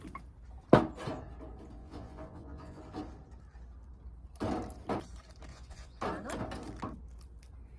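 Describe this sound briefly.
Irregular short knocks, thuds and clatters of objects being handled or set down.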